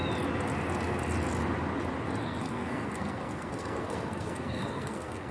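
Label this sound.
ambience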